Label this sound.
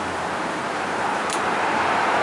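squirrel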